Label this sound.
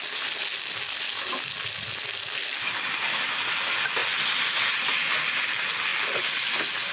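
frying meat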